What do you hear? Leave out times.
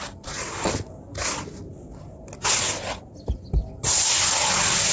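Hands raking and smoothing crumbly sand in a plastic basin.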